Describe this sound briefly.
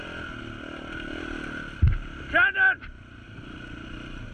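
Dirt bike engine running while riding, heard close up from the bike.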